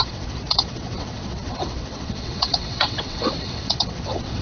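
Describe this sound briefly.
Light, irregular clicks and taps of a computer mouse and keyboard over a faint steady hiss.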